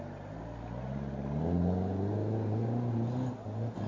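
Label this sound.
car engine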